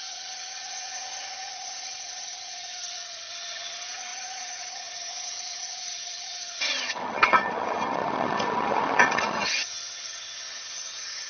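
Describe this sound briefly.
Cordless drill spinning a wire brush against the rusty hub face of a rear brake rotor, cleaning off rust.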